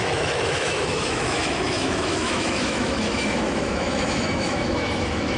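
easyJet Airbus A320-family airliner's jet engines at takeoff power as it climbs away after lift-off: a loud, steady jet roar with a faint high whine that drifts slightly lower in pitch.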